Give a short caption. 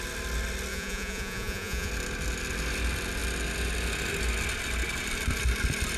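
Go-kart engine running while lapping, its pitch rising and falling as the driver accelerates and brakes, heard from on board under a heavy low rumble of wind on the microphone.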